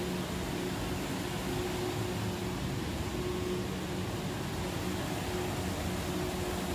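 Factory machinery running: a loud, steady mechanical drone with a constant low hum.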